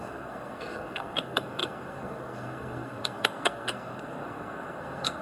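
Cat crunching dry kibble: three short runs of sharp crunches, about four in each run, over a steady low background hum.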